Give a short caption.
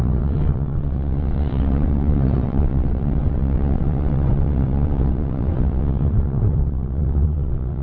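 Car interior sound while driving.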